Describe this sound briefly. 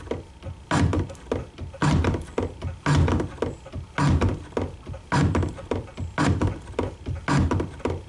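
Shop-built hand shaper worked by hand, its ram stroking back and forth as the tool bit takes passes in a 1018 steel block to deepen a key slot.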